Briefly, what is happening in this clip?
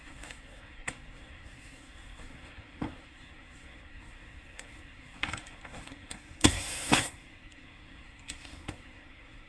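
Scattered light clicks and taps of the metal shield plate and housing parts of a spectrum analyzer being handled during assembly.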